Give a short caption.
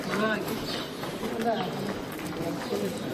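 Several people talking at once in low, overlapping chatter.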